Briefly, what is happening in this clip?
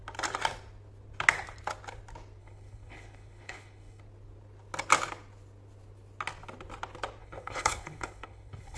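Hard plastic clicks, taps and knocks as a battery-operated plastic toy train is picked up, turned over and handled on a tabletop, at an irregular pace with a few louder knocks. A steady low hum runs underneath.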